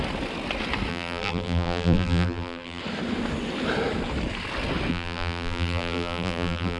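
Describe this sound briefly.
Mountain bike riding down a rocky sandstone trail: wind buffeting the microphone over the rumble of tyres on rock and dirt.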